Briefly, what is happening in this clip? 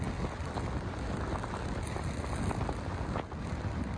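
Wind buffeting the microphone over the steady rumble of a moving vehicle, with scattered small knocks.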